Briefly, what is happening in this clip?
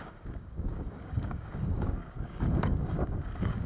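Off-road inline skates with large 125 mm 83A wheels rolling over a dirt road: a rough, low rumble that swells and dips with the strides, with wind buffeting the microphone.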